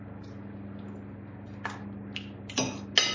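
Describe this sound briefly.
Metal knife and fork clinking and scraping on a ceramic plate while cutting up fried egg, in about a dozen irregular strokes, over a faint steady hum.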